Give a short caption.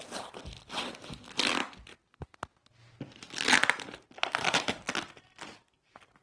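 Cardboard parcel being torn open by hand.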